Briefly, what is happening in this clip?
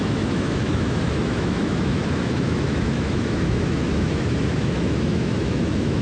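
Steady, even noise of surf breaking on the beach mixed with wind, with no distinct events.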